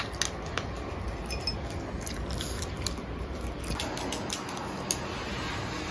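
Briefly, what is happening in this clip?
Pomeranian eating dry kibble from a bowl.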